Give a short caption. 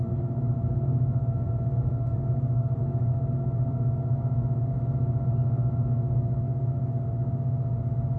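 Electric rack-railway car running steadily downhill, heard from inside the driver's cab: a loud, steady low hum with a fainter steady whine from its drive above it.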